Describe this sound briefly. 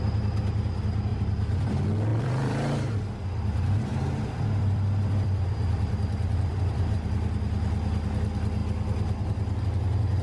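Trophy truck engine running at low speed, heard from inside the cab, its revs dropping and climbing again and again as the throttle is worked.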